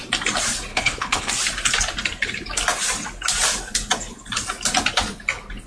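Typing on a computer keyboard: an irregular run of quick key clicks with short pauses between bursts.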